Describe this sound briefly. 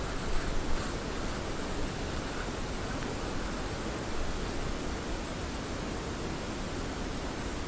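Steady, high-pitched chirring of crickets.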